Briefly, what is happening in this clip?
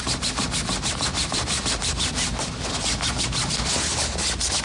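Quick, repeated scrubbing strokes of a cloth rag rubbed against the slick nylon shell of a quilted puffer jacket, working out a paint stain.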